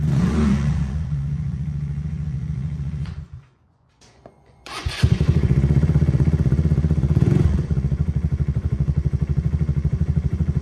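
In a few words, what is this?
scooter engine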